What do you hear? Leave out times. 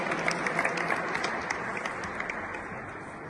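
Applause from the audience and performers.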